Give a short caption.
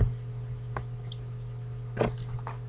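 Steady electrical mains hum from the recording setup.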